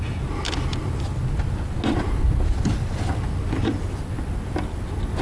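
A few light, irregular clicks and taps as wiring connectors and a small hand tool are handled at the engine, about one a second.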